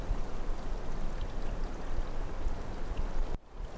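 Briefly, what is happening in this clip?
Small woodland stream running over rocks, a steady rushing and splashing of water.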